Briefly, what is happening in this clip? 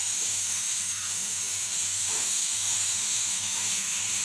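Surmai (kingfish) slices shallow-frying in hot oil in a pan, a steady sizzle, with a few light clicks of the spatula against the pan as the pieces are turned.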